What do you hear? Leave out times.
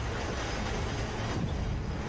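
Freight train boxcars rolling past, their steel wheels on the rails making a steady rumble and clatter.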